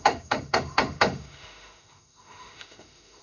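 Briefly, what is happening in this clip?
Crickets chirring steadily.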